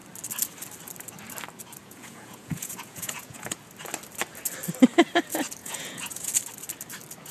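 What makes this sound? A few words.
dog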